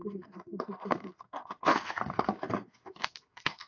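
A cardboard trading-card box being opened and its inner tray slid out, with foil-wrapped card packs crinkling and rustling in irregular crackles, densest about halfway through.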